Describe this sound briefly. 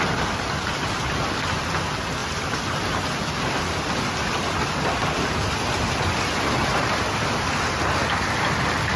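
Heavy downpour with hail pelting an asphalt yard: a dense, steady hiss of rain with many small sharp ticks of hailstones striking.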